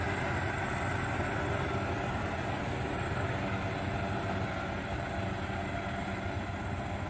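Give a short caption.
Crawler rice combine harvester running as it drives across the paddy, its engine and threshing machinery making a continuous drone.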